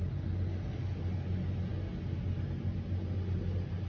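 A steady low engine drone, even in pitch and level throughout.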